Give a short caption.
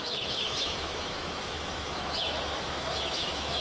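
Small birds chirping repeatedly in short clusters over steady outdoor background noise.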